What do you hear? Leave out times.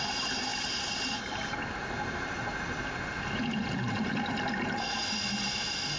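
Scuba diver breathing underwater through a regulator.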